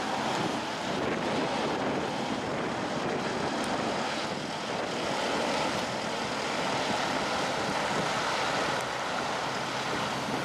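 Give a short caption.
Diesel engines of heavy-haulage trucks, a Mack Titan pull truck and a Kenworth K200 prime mover, pulling a heavy oversize low-loader past, mixed with tyre and trailer noise.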